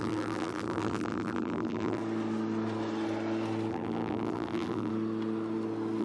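Makita DLM382 battery-powered lawn mower running at a steady speed as it is pushed over grass, its motor and blade giving an even, unchanging hum over a hiss.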